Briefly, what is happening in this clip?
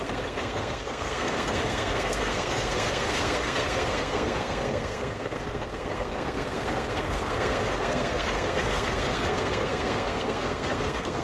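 Heavy rain falling on a van's roof and windscreen, heard from inside the van as a steady patter.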